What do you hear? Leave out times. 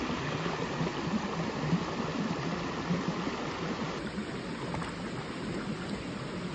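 Mountain stream rushing over rocks.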